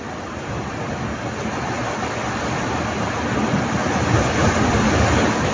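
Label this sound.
ocean waves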